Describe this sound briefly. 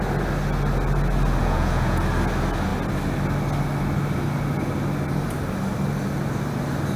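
A steady low mechanical hum under a constant rushing noise.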